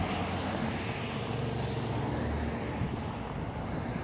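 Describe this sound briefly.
A line of cycling-race team cars driving past one after another, engines running and tyres on the road.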